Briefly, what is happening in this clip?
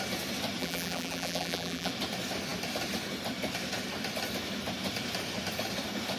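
A passenger train running past close by.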